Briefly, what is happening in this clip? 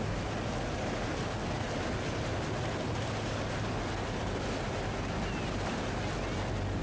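Steady wash of water and wind from a boat under way, with the low drone of an outboard or inboard engine beneath it and wind buffeting the microphone.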